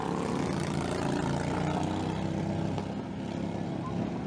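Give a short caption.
Several racing lawn tractors' small engines running hard together as they race.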